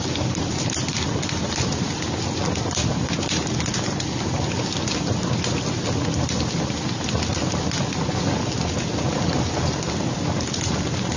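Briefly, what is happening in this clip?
Forest fire crackling.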